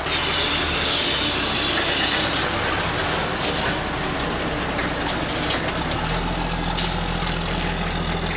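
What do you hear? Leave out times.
Swamp buggy engine running steadily.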